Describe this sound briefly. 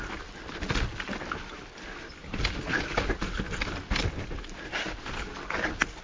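Mountain bike ridden over a rough dirt trail: constant tyre and ground noise with many irregular knocks and rattles as the bike hits bumps.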